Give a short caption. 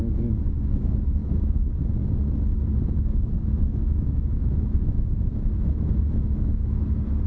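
Honda CTX1300 motorcycle cruising at steady highway speed: a constant low drone of its V4 engine mixed with road and wind noise, with no change in pace.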